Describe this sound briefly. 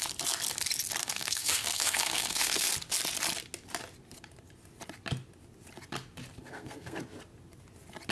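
Foil wrappers of Panini Prizm trading-card packs crinkling and tearing as packs are opened.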